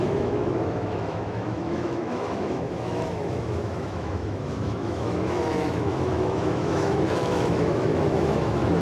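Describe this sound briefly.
Winged dirt-track sprint cars' V8 engines running at racing speed, their pitch rising and falling in waves as they rev down the straights and lift through the turns.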